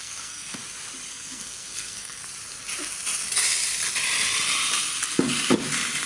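Sizzling hiss from a hot light-alloy kazan with samsa baking on its walls, lifted and turned upside down over a gas burner. The hiss grows louder about two and a half seconds in, and a few metal knocks come in the second half as the kazan is handled and set on the stove grate.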